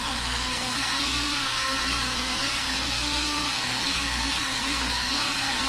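Small high-speed rotary tool spinning a polishing wheel against a watch case: a steady high whine whose pitch wavers slightly as the wheel bears on the metal.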